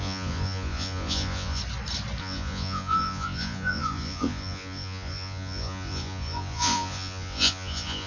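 Outdoor background of insects chirping, a high chirp repeated evenly a little under twice a second, with a short run of bird notes about three seconds in. Scattered sharp clicks and taps come from small objects being handled on a table.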